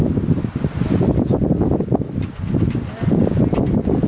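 Wind buffeting the microphone: a low, irregular, gusting rumble.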